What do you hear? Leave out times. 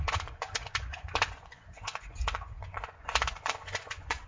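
Wood fire crackling with sharp, irregular pops as pork skin is singed in the flames.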